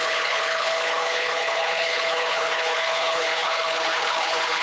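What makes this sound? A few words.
stick blender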